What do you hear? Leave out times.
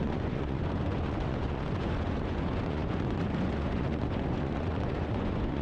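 Steady, loud wind buffeting the microphone of a light aircraft in flight: an even rushing noise, heaviest in the low end.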